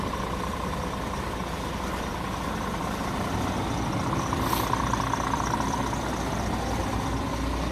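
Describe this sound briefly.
Scania R450 tractor unit's 13-litre six-cylinder diesel engine idling steadily.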